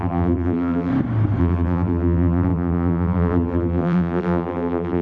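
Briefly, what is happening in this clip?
Motorcycle engine running at low speed, its pitch rising and falling with the throttle, over road and wind noise.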